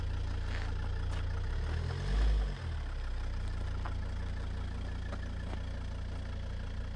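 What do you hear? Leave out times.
Volvo car engine running at low speed as the car manoeuvres.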